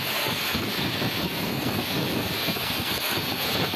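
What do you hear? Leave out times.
Gusty storm wind buffeting the microphone, over choppy, wind-driven water slapping against the bank.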